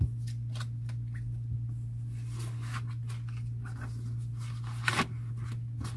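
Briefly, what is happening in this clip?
Tarot cards being shuffled, slid and spread out on a cloth: quick flicks and scrapes of card against card.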